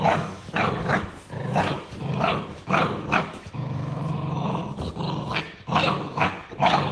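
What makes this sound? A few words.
puppy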